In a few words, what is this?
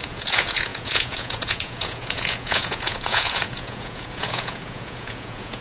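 card pack wrapper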